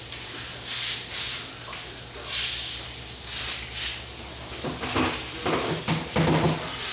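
Rustling and shuffling of a person moving, then a cluster of knocks and creaks as a plastic Adirondack chair takes his weight when he sits down, about four and a half seconds in.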